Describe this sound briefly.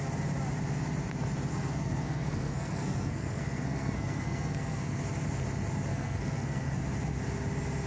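Motorboat engine running steadily at speed while towing a parasail, over a rush of wind and water.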